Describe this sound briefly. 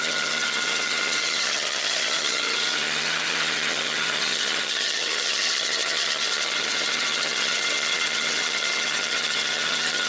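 Ventrac 4520Z tractor's engine running steadily, driving a KC180 stump grinder cutter wheel as it grinds into a tree stump. The engine note dips briefly a few times as the wheel bites into the wood.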